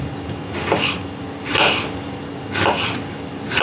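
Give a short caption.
Kitchen knife chopping a fresh cucumber on a wooden cutting board: slow, single strokes, each a sharp knock of the blade on the board.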